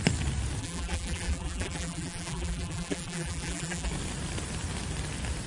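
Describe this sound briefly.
Rain falling on a puddle and wet ground: a steady hiss with scattered separate drop taps.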